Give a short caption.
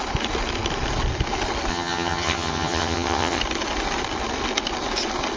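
Plastic wheels of a hand-pushed toy bus rolling over a rough concrete wall top: a steady grinding whirr with no breaks.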